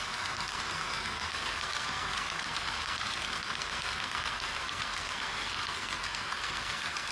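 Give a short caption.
HO-scale model train, a blue EH200 electric locomotive with a long string of tank cars, rolling along the layout track: a steady rattle of small metal wheels on the rails, with quick fine clicks as the wheels pass rail joints and points.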